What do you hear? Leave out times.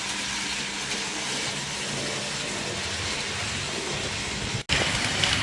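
N gauge model tank locomotive running on its track: a steady motor hum with the rattle of wheels on the rails.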